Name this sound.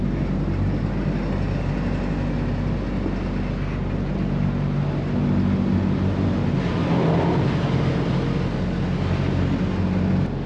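engine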